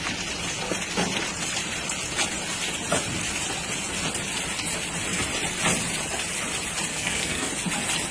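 Heavy rain pouring down in a steady rush, with a few sharper hits standing out now and then.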